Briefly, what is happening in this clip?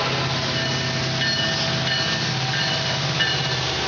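Freight train led by a Norfolk Southern EMD SD70ACe locomotive passing close by, its diesel engines rumbling low throughout.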